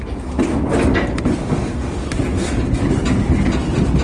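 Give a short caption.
Caboose and ore cars of a shoved train rolling through a rail yard, heard from the caboose at the leading end: a steady rumble of wheels on the track with clicks over rail joints and switches.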